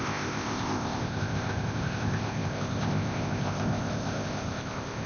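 Tractor engine running steadily under load, driving a Royal paddy thresher as straw is fed in: a constant engine drone with an even rushing noise from the threshing drum over it.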